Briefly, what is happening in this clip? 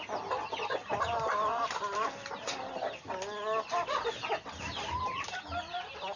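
A flock of domestic chickens clucking, with many short calls overlapping without pause and scattered sharp clicks among them.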